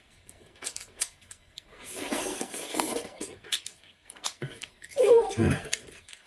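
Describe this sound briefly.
Close mouth sounds of eating braised pork bones: lip-smacking, chewing and sucking meat off the bone.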